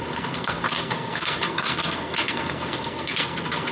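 Food package crinkling and rustling as it is handled, a run of quick, irregular crackles and rustles.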